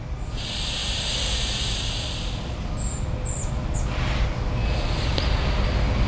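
Alternate-nostril breathing: a steady hiss of breath through one nostril lasting about two seconds, followed by a softer breath, over a low rumble of traffic that grows louder near the end.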